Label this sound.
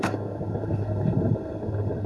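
pellet burner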